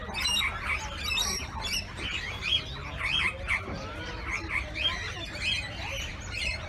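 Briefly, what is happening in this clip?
Many small aviary birds chirping and calling at once: a dense run of short, high, overlapping calls with no pause.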